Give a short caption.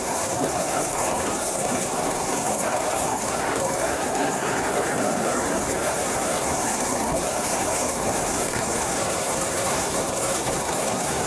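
Flying boat's pusher engine and caged propeller running steadily under a rushing noise.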